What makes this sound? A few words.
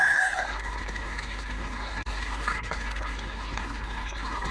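rooster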